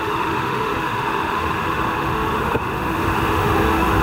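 Small fan heater running inside the tent: a steady whirring hiss with a faint steady hum under it.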